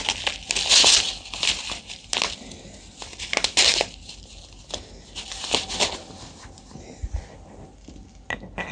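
A foil sachet of desiccant beads for a Hill MK4 pump's dry pack being torn open and handled: short sharp tearing and rustling in several separate bursts, the loudest about a second and a half and about three and a half seconds in.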